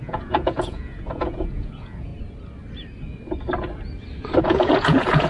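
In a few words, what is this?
wooden boat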